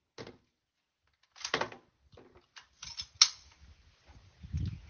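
Metallic clicks and clacks of an AR-style .300 Blackout rifle being handled after a string of shots: the magazine out and the action worked. There are several separate clicks, the sharpest about three and a half seconds in.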